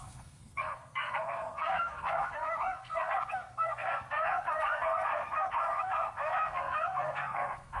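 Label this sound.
beagle pack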